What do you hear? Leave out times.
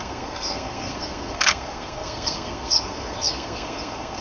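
Birds calling throughout with many short, quick, falling chirps.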